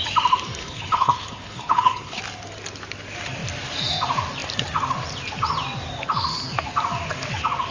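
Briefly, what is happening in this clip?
A bird calling over and over.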